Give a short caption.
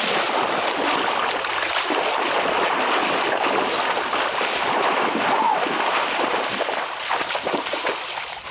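Water splashing and sloshing as a person wades through a muddy, flooded stream, over the steady rush of the flowing water.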